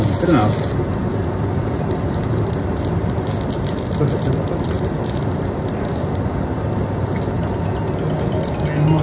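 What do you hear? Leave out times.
Battered tofu slabs frying in hot oil in a stainless steel pan, sizzling steadily, with a few sharp clicks as a spatula works against the pan.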